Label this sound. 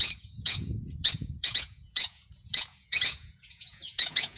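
lovebird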